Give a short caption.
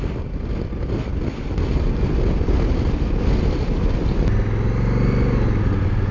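Honda Africa Twin's parallel-twin engine running as the motorcycle rides down a gravel road, with a steady rush of wind and tyre noise.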